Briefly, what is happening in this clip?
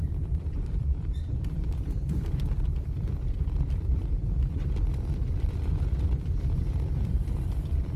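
Steady low rumble of a car driving over stone paving, heard from inside the cabin: tyre and engine drone with no distinct events.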